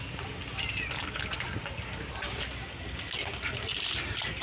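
A metal ladle clinking and scraping faintly against a metal cooking pot while scooping chicken gravy, with a few sharper clinks near the end.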